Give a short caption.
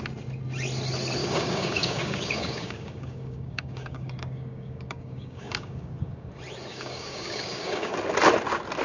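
Redcat Racing Caldera short-course RC truck driving on a lawn: its motor whines and its tyres scrub through dry grass, louder as it passes near and fading as it goes far off mid-way.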